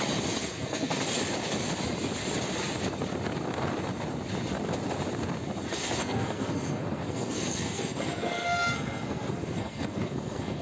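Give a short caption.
Electric local train running at speed, heard from a window seat: a steady rumble and rattle of wheels on the track.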